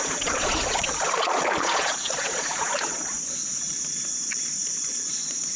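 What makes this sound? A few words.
water splash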